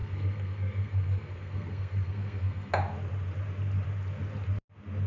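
Egg-and-vegetable omelette mixture sizzling in oil in a non-stick frying pan over a low gas flame: a steady hiss with a low hum beneath. A single sharp clink about two and a half seconds in, and the sound cuts out briefly near the end.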